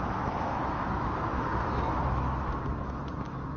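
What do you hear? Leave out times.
A motor vehicle passing on the road.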